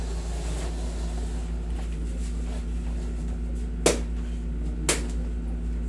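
Three sharp clicks about a second apart, starting about three and a half seconds in, as hands work a man's knee during a massage, over a steady low hum.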